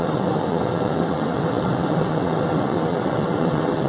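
Hisense 95-pint dehumidifier running with its back cover off: a steady rush of fan air over the low hum of its running compressor.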